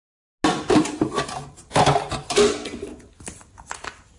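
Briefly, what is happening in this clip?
Close-up sharp clicks and crackling from a plastic lipstick tube being handled.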